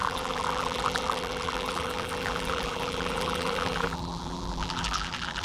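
A battery-powered bottle-top water pump (Code9 smart folding water pump) runs with a steady hum while its stream of water pours and splashes into a stainless steel cup. The pump's hum stops about four seconds in, and quieter splashing and fizzing in the cup carry on.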